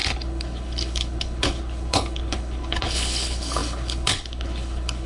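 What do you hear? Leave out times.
Parts of a slim laptop DVD drive being handled and fitted: scattered sharp clicks and light rattles of the sheet-metal case and plastic tray, over a steady low hum.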